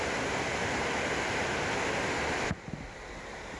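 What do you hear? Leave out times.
Waterfall: a steady, loud rush of falling water.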